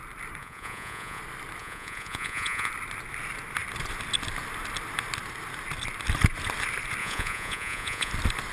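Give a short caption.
Skis hissing steadily through fresh powder snow, with rushing air and scattered knocks as the skier runs downhill.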